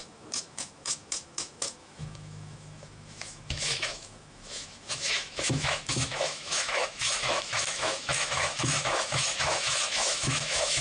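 A fine-mesh sieve is tapped about ten times in quick succession to shake flour through. Then a silicone spatula folds and scrapes flour into thick chocolate batter in a glass bowl, in soft rhythmic strokes of about two to three a second.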